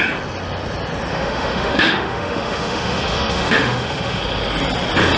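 Heavy diesel snow-removal machinery running steadily, with four sharp knocks at roughly even intervals of about a second and a half.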